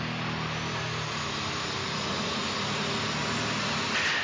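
Methanol-burning light super stock pulling tractor's engine running loud and steady at the start line under a rising high whine, then opening up suddenly about four seconds in as the tractor launches into its pull.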